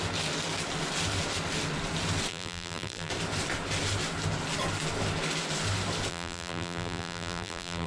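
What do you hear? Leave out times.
Plastic bags and wrapping rustling and crinkling as a boxed Funko Pop figure is unwrapped by hand.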